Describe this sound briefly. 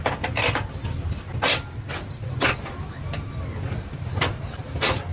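Steel front axle of a Suzuki TMX 155 motorcycle clinking and tapping against the wheel hub and fork as it is slid back through the wheel.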